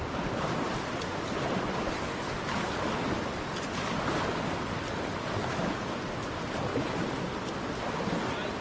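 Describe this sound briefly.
Steady rushing of river water around a raft on the Güejar River.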